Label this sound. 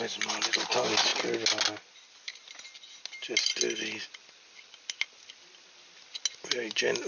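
drill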